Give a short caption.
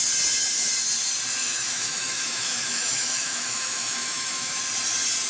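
Bandsaw running and cutting a curved line through a wooden board, its high hiss rising and falling as the wood is fed into the blade.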